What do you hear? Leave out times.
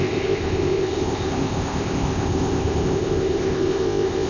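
Steady, loud din of heavy industrial machinery running, with a low rumble under a humming tone that keeps breaking off and coming back.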